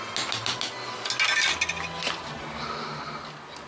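Small metal parts clicking and clinking as a helping-hands soldering stand and its crocodile clip are handled: a few sharp clicks about half a second in, a quick cluster at about a second and a half, and one more just after two seconds.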